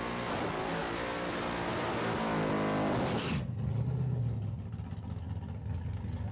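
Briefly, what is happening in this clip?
Drag-racing car engines at full throttle on the strip.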